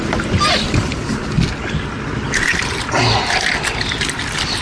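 Lake water lapping and sloshing against a small fishing boat's hull, with a few light knocks on the boat in the first two seconds.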